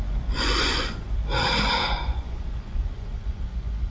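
A woman breathing audibly twice, two breathy rushes of air each under a second long, about a second apart.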